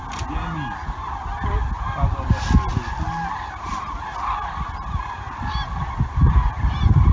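Flock of common cranes calling in flight, a continuous chorus of many overlapping calls, with a low rumble that grows louder near the end.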